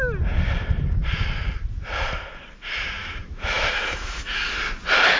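A skier panting hard, out of breath from skiing, with quick breaths about every half second close to the microphone. A brief voiced huff comes just after the start, and a low rumble on the microphone fades out about one and a half seconds in.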